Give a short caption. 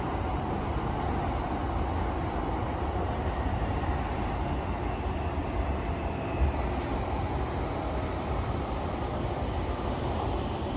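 Running noise of a Tokyo Metro 17000 series electric train heard inside a passenger car in a tunnel: a steady, loud rumble of wheels on rail.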